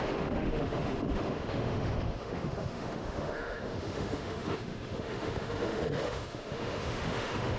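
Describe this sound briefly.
Snowboard riding through chopped-up, lumpy snow: the board scraping and hissing over the bumps without a break, with wind buffeting the microphone.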